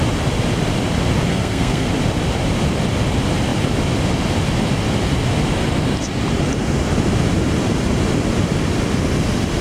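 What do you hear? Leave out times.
Muddy floodwater pouring over a dam spillway and churning in the pool below.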